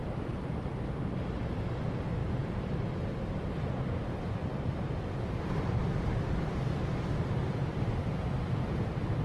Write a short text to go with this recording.
On the coast, Sound of the waves, Zoom H2n MS +XY